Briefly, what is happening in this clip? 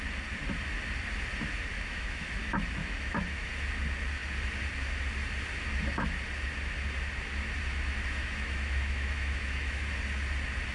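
Cruise ship under way at sea, heard from a stern balcony: a steady low rumble and hiss of wake water and wind. A few faint short knocks come through now and then.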